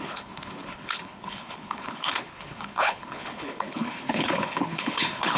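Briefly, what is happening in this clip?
Irregular clicks and light clatter of small hard objects being handled.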